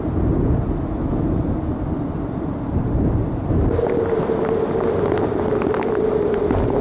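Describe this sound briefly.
Tropical-storm wind buffeting the microphone over rushing, splashing storm-surge water and rain on a flooded street.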